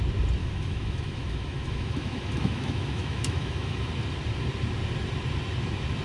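Steady low rumble of a car rolling slowly, engine and tyre noise heard inside the cabin, with one short click about three and a half seconds in.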